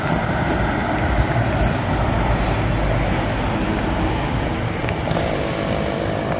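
Steady road traffic on a city flyover: a continuous rumble of passing vehicle engines and tyres.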